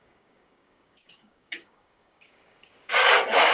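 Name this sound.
mouse click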